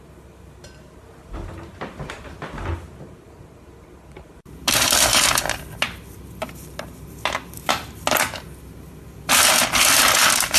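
Cracked black walnut pieces rattling and scraping across a metal baking sheet: a dense clatter about four and a half seconds in, a few separate clicks, then a second longer clatter near the end.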